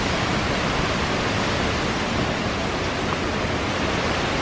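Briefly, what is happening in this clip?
Steady outdoor background hiss.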